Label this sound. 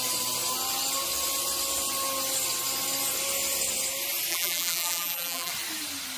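angle grinder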